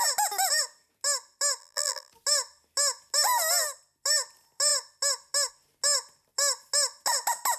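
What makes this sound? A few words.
rubber chicken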